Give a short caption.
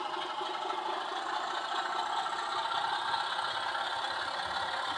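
An OO gauge model train running on the track, its motor and wheels making a steady mechanical running and rattling sound.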